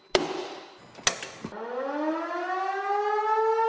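Two sharp bangs, then an American Signal Corporation outdoor warning siren winds up. Its pitch rises for about two seconds and then holds as a loud steady tone.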